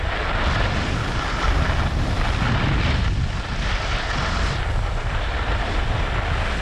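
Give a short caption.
Wind buffeting the microphone of a skier moving downhill, a steady low rumble, with the hiss and scrape of skis sliding on packed groomed snow swelling now and then as the skis turn.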